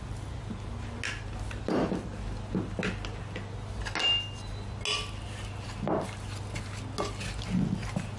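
Wooden spoon knocking and clinking against a glass mixing bowl while stirring seasoning into raw chicken wings: irregular scattered strikes, one about four seconds in with a brief glassy ring, over a steady low hum.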